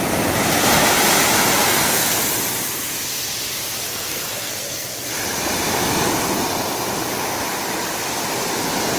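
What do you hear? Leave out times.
Small waves breaking and washing up a sandy beach.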